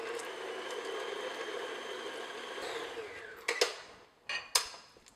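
Tilt-head stand mixer motor running as the paddle beats soft butter, then switched off about two and a half seconds in, its hum sliding down in pitch as it winds down. A few sharp clacks follow, the loudest as the mixer head is tilted up.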